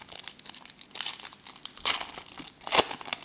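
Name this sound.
foil wrapper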